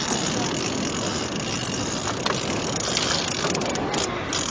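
Heavy conventional fishing reel being cranked on a snagging rod, a steady mechanical gear ratcheting while line is reeled in.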